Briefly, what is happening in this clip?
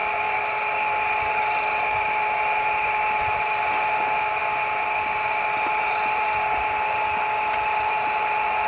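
A power saw running steadily at one constant pitch.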